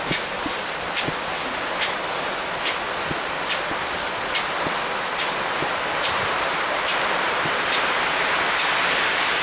Póvoa de Varzim, Portugal - Corn watering Balazar
Watering of corn at night, some cars, Zoom H6